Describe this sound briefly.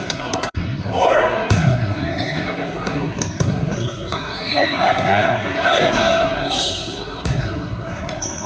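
Players and spectators shouting and cheering through a volleyball rally, with the ball being hit and bouncing off the hard floor now and then, echoing in a large gymnasium.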